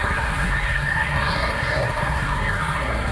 Walking through the small streets, Traditional temple festivals, Sony PCM D50 + Soundman OKM II